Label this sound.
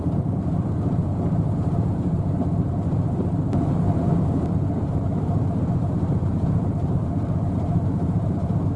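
engine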